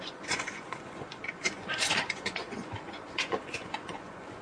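A plastic 3D-printed motor mount and a stepper motor being handled on a wooden bench as bolts are fitted: irregular small clicks and knocks, with the loudest clatter about two seconds in.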